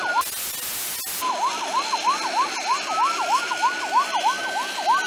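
Airport fire trucks' sirens: a fast yelp sweeping about four times a second, overlapping a slower wail that rises and then falls near the end. About half a second in, the sirens drop out for a second under a rush of hiss, then come back.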